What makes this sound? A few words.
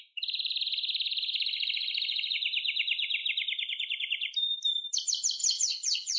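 canary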